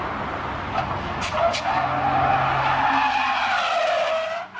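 Sports car driven hard through a track corner, its engine running loud under sustained tyre skidding, with two sharp cracks about a second in. The sound drops away suddenly shortly before the end.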